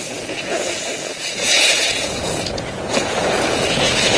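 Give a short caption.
Snowboard running over snow: a continuous scraping rush of the board's base and edges on the snow, with hissing surges as the board carves turns, and wind buffeting the microphone.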